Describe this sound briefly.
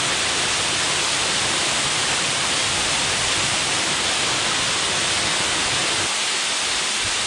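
Waterfall pouring into a rocky plunge pool: a steady rushing of falling water.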